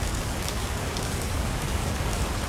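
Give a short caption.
Steady rain: an even hiss with many small, scattered drop taps.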